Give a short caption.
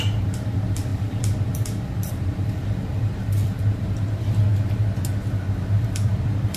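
Kitchen scissors snipping cooked lamb offal and clinking with a fork against a large metal pot and a china bowl: short sharp clicks.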